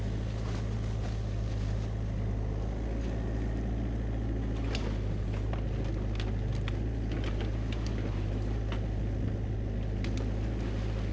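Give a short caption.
New Holland mini excavator's diesel engine running steadily under load as the arm and bucket dig, with a few light knocks along the way.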